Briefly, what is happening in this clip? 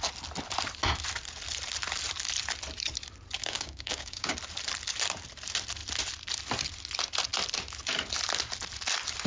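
Scattered light metal clicks and taps as a dismantled motorcycle engine crankcase is handled.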